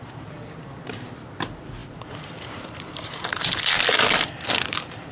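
Trading-card pack wrapper being torn open and crinkled: a burst of tearing about three and a half seconds in and a shorter one just after, after a few faint ticks of cards being handled.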